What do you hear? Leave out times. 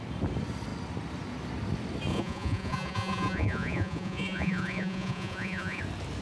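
Street traffic noise with a steady engine hum, and a car alarm wailing in repeated rising and falling sweeps.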